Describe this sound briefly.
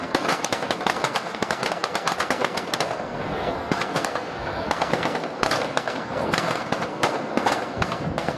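Firecrackers going off inside a burning New Year's effigy.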